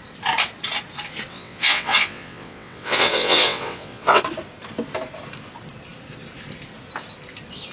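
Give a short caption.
Metal utensils clinking and scraping against pots and dishes in irregular clatters, with faint bird chirps now and then in the background.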